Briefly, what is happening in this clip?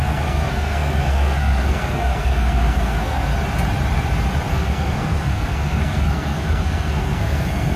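London double-decker bus standing at a stop with its engine idling, heard from inside on the upper deck: a steady low rumble that holds even throughout.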